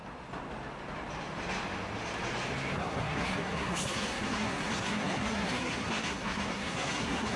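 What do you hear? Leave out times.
Intermodal freight train passing close by, its wagons loaded with lorry trailers, wheels clacking in a steady rhythm over the rail joints under a continuous rumble.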